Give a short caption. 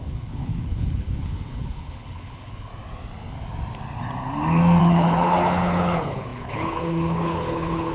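Engine of a large radio-controlled Extra 330 aerobatic plane flying overhead.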